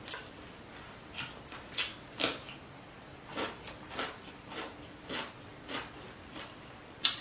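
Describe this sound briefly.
Close-miked chewing of a large mouthful that includes crisp raw cucumber.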